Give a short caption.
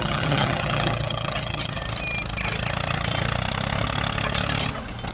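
Tractor engine running steadily.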